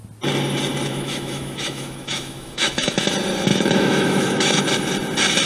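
Portal box (spirit box) radio-sweep device hissing with radio static that cuts in abruptly about half a second in, with crackling clicks growing denser from about two and a half seconds in.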